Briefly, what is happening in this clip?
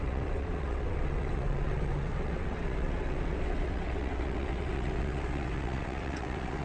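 2008 Shelby GT500's supercharged 5.4-litre V8 idling steadily, a low even hum.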